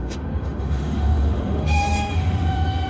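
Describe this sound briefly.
Subway train on elevated tracks: a low rumble with two sharp metallic clanks early on.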